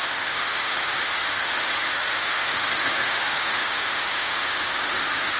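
Cauliflower stems, potato and eggplant frying in oil in a wok, a steady sizzling hiss.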